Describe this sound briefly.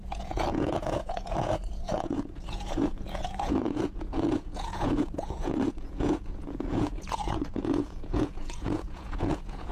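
A person biting off and chewing pieces of hard white ice.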